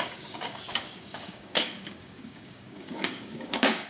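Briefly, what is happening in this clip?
Plastic Duplo bricks and a Duplo toy car being handled, with scattered clicks and knocks against a wooden floor.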